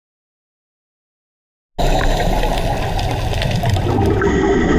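Silence for about two seconds, then underwater sound cuts in abruptly, picked up through a GoPro Hero 4 Black's waterproof housing: a steady rush of water noise with many small clicks and crackles.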